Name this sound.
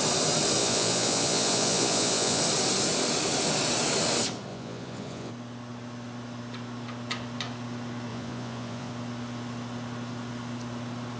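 torch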